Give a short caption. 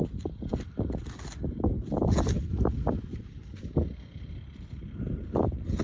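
A steel paint scraper shaving thin slivers of dry soil from the side of a seed trench.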